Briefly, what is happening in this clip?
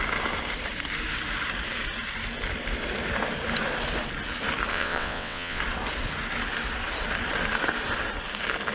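Mountain bike rolling fast down a dry dirt singletrack: steady tyre noise on the dirt mixed with wind rushing over the camera's microphone, rising and falling with speed and bumps.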